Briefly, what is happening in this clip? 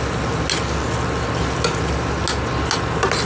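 Metal spoon stirring chopped tomatoes, carrot and onion in a stainless steel frying pan, clinking sharply against the pan at irregular moments, over a steady low sizzle of the frying vegetables.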